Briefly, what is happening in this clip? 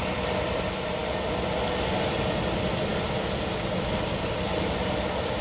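Steady engine and tyre noise heard from inside a moving vehicle driving on a rain-wet road.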